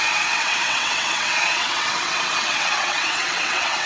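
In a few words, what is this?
hair dryer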